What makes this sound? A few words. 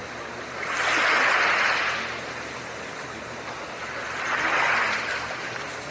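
ocean waves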